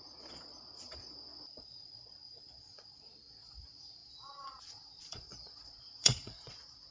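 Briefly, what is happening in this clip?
Crickets trilling steadily in a high, even tone.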